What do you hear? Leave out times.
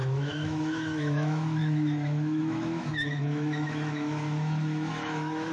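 Pickup truck's engine held at high revs while its tyres skid as it spins in circles.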